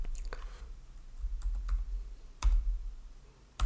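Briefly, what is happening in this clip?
Typing on a computer keyboard: scattered key clicks.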